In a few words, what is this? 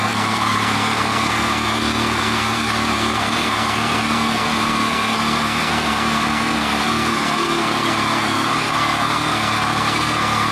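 motorcycle engine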